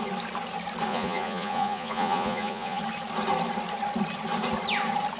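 A stream of water from a mini hand pump splashes steadily onto a plastic toy helicopter. Two short falling chirps are heard near the end.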